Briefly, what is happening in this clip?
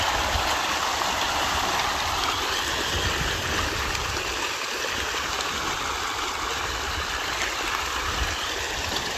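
A large mass of pond fish thrashing and splashing at the water's surface in a feeding frenzy, making a continuous churning splash.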